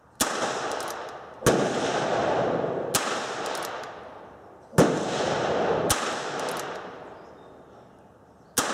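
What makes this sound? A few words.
gunshot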